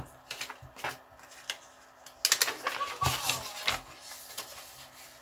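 Sheet of origami paper handled, unfolded and creased by hand: a few light taps and rustles, then a louder stretch of paper rustling and crinkling about halfway through.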